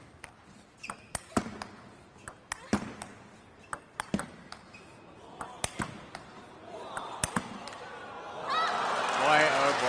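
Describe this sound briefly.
A long table tennis rally.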